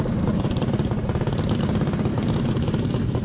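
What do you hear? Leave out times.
Onboard sound of a racing kart's Predator 212 single-cylinder four-stroke engine running at a steady, moderate speed while the kart circles slowly under a caution flag.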